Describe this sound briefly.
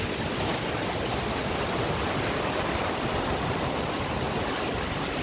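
Steady rushing noise of a tall waterfall, water falling continuously.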